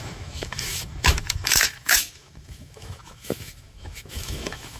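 A .223 rifle with a 16-inch barrel fires a single sharp shot about two seconds in, just after a few short clicks.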